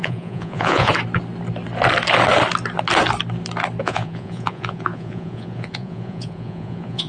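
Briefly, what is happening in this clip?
Plastic chip bag crinkling and rustling as a hand works inside it, in three bursts, with scattered sharp crunchy clicks between them. A faint steady hum runs underneath.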